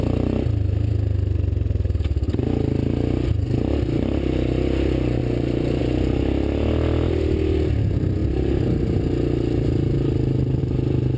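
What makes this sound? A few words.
ATV engine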